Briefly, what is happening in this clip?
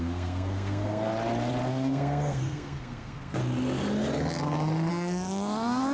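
Modified cars accelerating away one after another, their engines revving up and dropping back with each gear change, over and over.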